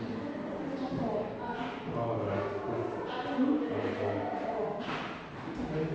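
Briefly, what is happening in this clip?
Indistinct chatter of several people talking at once, with no words made out.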